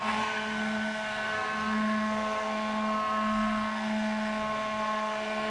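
Hockey arena goal horn sounding one long, steady, loud blast, starting a moment in. It is heard dry, without reverb.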